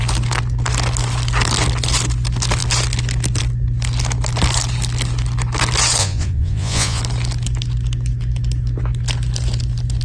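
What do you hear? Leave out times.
Clear plastic wrapping on sticker packs crinkling and crackling as fingers handle and press them, in irregular bursts over a steady low hum.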